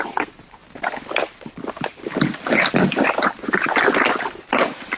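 Irregular rustling, clicks and knocks of someone handling things close to the phone, searching for a phone charger; the handling gets busier after about two seconds.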